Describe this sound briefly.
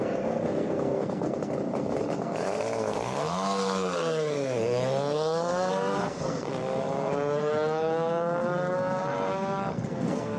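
1972 Suzuki T500 Titan's 493cc two-stroke parallel twin held at steady revs.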